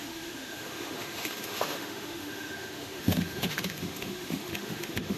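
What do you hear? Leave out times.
Pond water splashing and trickling over a steady pump-like hum.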